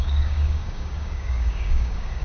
Kerkhoflaan, Den Haag, Nederland - Birds of the Sint Petrus Cementery The Hague
Recording of the singing birds at the Sint Petrus Cementery in The Hague. Equipment used: Tascam DR100-MKlll